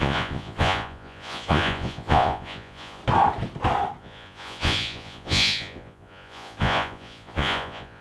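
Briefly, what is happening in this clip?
Gloved punches and knee strikes landing on a freestanding torso-shaped striking dummy.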